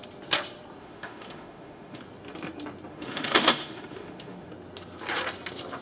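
A sheet of printer paper rustling as it is handled and laid on top of an inkjet all-in-one printer, with a few light clicks. The loudest rustle comes about three and a half seconds in, and another follows near the end.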